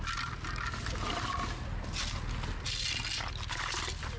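Footsteps crunching on gravel, dry leaves and plastic litter, with irregular crackling and rustling, over a steady low rumble of wind on the microphone.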